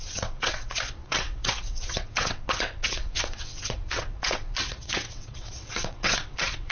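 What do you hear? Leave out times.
A deck of tarot cards being shuffled by hand.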